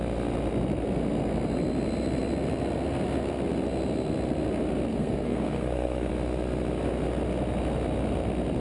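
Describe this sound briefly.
Paramotor engine and propeller running loud and steady behind the pilot in flight.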